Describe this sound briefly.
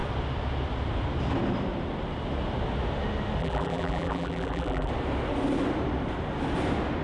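Steady heavy engine drone with a low rumble, typical of an idling truck working at a cargo dock.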